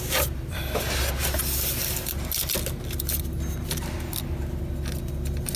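Accessory-drive pulleys of a Honda Odyssey V6 turned by hand with the belt removed, a check for a noisy bearing: scattered light clicks and scraping of metal and hands on the pulleys over a steady low hum.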